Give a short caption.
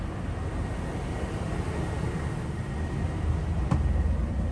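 Open-top double-decker tour bus's diesel engine running with a steady low rumble, heard from inside the lower deck.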